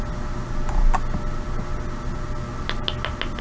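Clicking at a computer: a couple of faint clicks about a second in, then a run of about six quick, sharp clicks near the end, over a faint steady hum.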